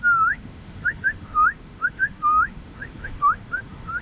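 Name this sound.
bird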